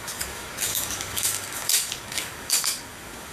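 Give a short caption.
Crunchy chewing of a chocolate bar with hard caramel pieces and malted cereal balls in it.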